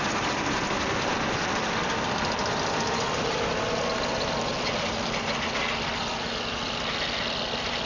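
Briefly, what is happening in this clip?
A tracked snowcat's engine running and its tracks clattering as it drives away, the sound slowly fading.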